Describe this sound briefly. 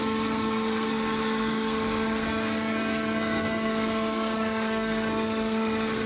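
Hydraulic scrap metal baler's power unit, an electric motor driving the hydraulic pump, running with a steady, even whine while the cylinder swings the press box lid shut.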